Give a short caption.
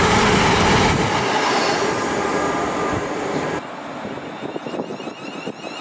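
A train passing close by on the main line.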